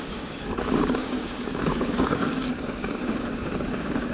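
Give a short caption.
Mountain bike rolling down a rough dirt trail: tyres rumbling over the ground and the bike rattling with frequent small knocks.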